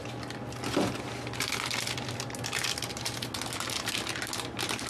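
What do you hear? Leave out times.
Crinkling and rustling as a replacement laptop hard drive is handled.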